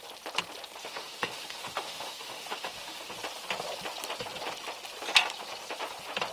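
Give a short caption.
Heavy rain falling on a small car's roof and windows, mixed with food sizzling in a frying pan on a portable gas stove.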